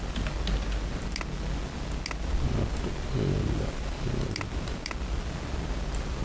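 Computer keyboard and mouse clicks: light typing with four sharp, separate clicks standing out.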